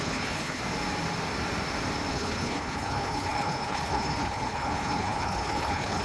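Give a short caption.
A row of textile waste opening machines running, the kind that turn waste into cotton fibre. Their electric motors, belt and chain drives and rotating rollers make a steady mechanical drone with a thin, steady high whine over it.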